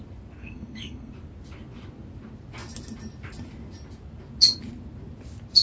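A pet bird chirping faintly: a high thin whistle lasting about a second, then two short chirps near the end. Faint soft ticks of a pen writing on sticker paper come in the first couple of seconds.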